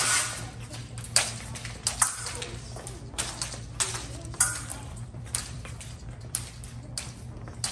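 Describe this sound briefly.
Épée bout: irregular metallic clinks of blades and quick footsteps on the fencing piste.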